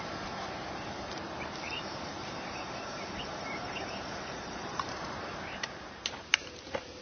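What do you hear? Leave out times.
Steady dusk outdoor ambience with a faint insect drone and a few short bird chirps.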